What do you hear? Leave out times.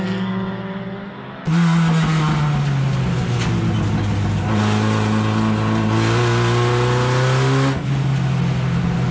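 Race car engine heard from inside its stripped-out cabin while lapping a circuit.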